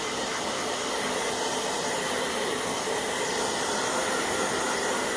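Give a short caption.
Handheld hair dryer blowing steadily: a rushing hiss with a faint whine, swelling and fading slightly in level.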